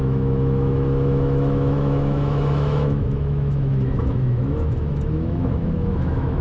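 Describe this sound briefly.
Cabin sound of a tuned 2012 Renault Mégane R.S. 265's turbocharged 2.0-litre four-cylinder engine driven hard: revs climbing under throttle and dropping sharply at gear changes, repeatedly.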